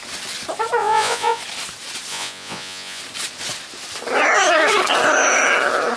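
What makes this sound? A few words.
macaw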